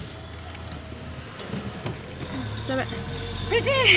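Car cabin noise: the steady low rumble of the car, with a deeper drone coming in about three seconds in, and short bits of voices over it near the end.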